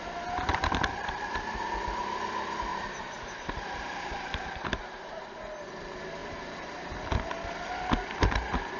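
Onboard sound of a Sodi go-kart's engine running under throttle, its pitch rising and falling as the kart speeds up and slows through corners. Several sharp knocks come at the start and again near the end.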